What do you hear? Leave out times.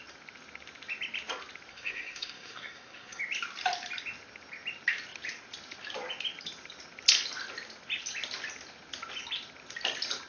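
Indian Runner ducklings peeping over and over in short, high chirps, with small splashes of water as they paddle about in a shallow bathtub.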